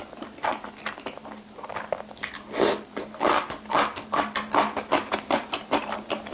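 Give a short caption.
Close-miked eating: crisp crunching and wet chewing of cubed radish kimchi (kkakdugi) and dumpling, made of many small irregular clicks and crunches.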